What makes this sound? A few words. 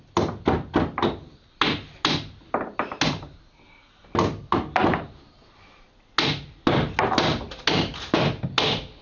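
hammer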